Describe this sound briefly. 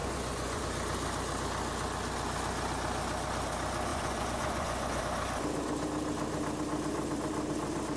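Vintage Fiat crawler bulldozer's diesel engine running steadily.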